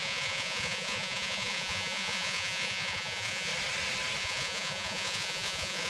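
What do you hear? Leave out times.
Airbus A380's jet engines running at taxi power.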